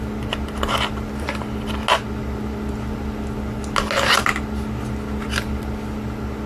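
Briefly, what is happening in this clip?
A spoon and hands handling baked sushi and a sheet of roasted seaweed (nori): a few short clicks and crinkles.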